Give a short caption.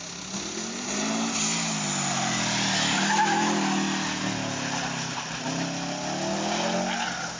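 Subaru Impreza STI's turbocharged boxer engine driven flat out, its revs rising and falling over and over through gear changes and corners.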